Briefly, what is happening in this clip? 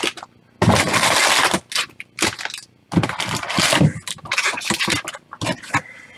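Boxes of baseball trading cards being opened and handled: cardboard and wrapping torn open, and packs knocked and set down. The sounds come in irregular bursts of rustling and knocks with short pauses between them.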